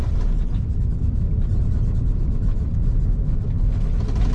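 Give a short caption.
Steady low rumble of an airliner heard inside the cabin as it rolls along the runway with its spoilers raised.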